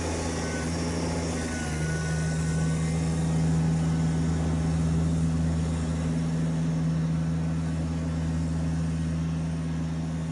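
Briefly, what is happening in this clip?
Kubota BX1870 sub-compact tractor's three-cylinder diesel engine running at a steady speed while plowing snow.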